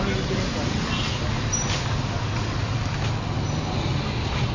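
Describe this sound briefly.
Street traffic: a motor vehicle engine running steadily close by, a low continuous hum, with indistinct voices of passers-by and a few small clicks and knocks.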